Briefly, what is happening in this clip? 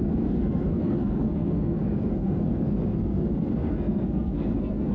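Cabin noise of a Ryanair Boeing 737 in its landing rollout on the runway.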